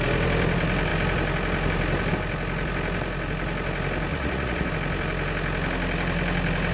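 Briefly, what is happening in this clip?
Case IH 35B compact tractor engine running while the front-end loader raises and tilts its bucket, the engine note shifting several times as the loader works.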